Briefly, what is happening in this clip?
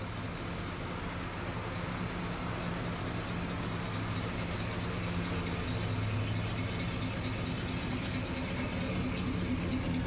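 The 325 hp 396 cubic-inch big-block V8 of a 1968 Chevrolet Impala SS idling steadily.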